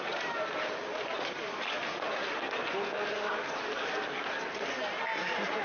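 Distant, unintelligible shouts and calls of rugby players on the pitch as they pack down for a scrum, over a steady hiss, with a few brief sharp knocks.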